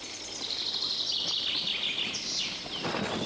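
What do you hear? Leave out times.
Outdoor forest ambience.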